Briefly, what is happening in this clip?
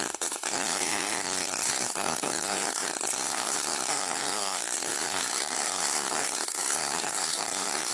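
MIG welding arc running steadily on steel plate, using thin .025-inch ER70S-3 wire under C25 (75% argon, 25% CO2) shielding gas.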